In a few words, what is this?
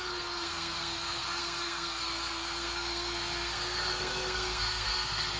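electric drill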